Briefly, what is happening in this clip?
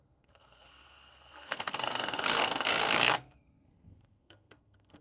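Makita 18V cordless impact wrench running in the spindle bolts. It spins briefly.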